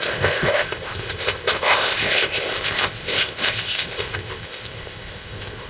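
Hands opening a cardboard shipping box: scattered rustles, scrapes and taps of the cardboard flaps being handled, fading out toward the end.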